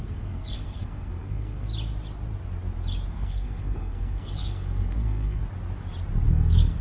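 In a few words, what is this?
rumble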